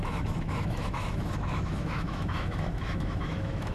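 American bulldog panting quickly and rhythmically, right at the microphone, over the low steady rumble of the vehicle's engine.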